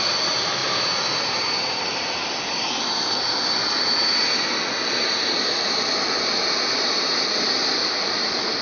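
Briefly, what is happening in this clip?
A flowerpot furnace under a hair dryer's air blast.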